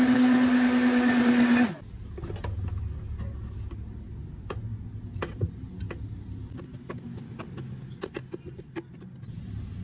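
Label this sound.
blender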